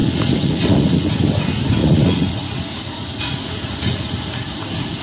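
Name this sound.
train horn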